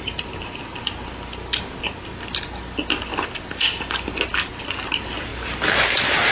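Close-miked chewing of sausage: soft, wet mouth clicks and smacks, with one sharper click about four seconds in. Near the end comes a soft rustle as a paper napkin is handled to wipe the hands.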